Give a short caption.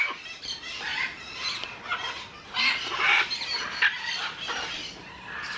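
Blue-and-gold macaws bathing in a shallow pool under a trickling waterfall: water splashing and spattering as a macaw flaps and shakes its wings in the water, with squawks.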